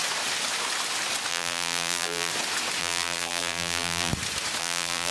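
Hail mixed with heavy rain pelting down in a dense, steady hiss.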